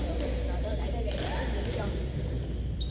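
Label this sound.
badminton rally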